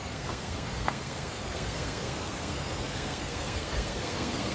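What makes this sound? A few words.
waterfall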